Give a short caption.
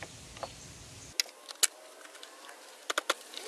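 Plastic dust cover on a Chevy 2.4L Ecotec engine being pulled up off its snap-in mounts.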